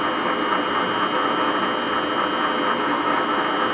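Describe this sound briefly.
Metal lathe running steadily under power, a constant mechanical whir with a thin steady whine, as the tool turns a small brass part held in the spinning chuck.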